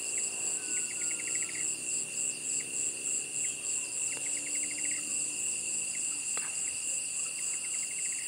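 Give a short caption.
Chorus of crickets trilling steadily in several high pitches.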